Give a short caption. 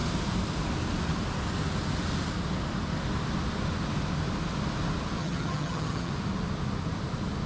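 Sea surf breaking on rocks, with wind buffeting the microphone: a steady, loud rushing noise with a heavy rumble underneath.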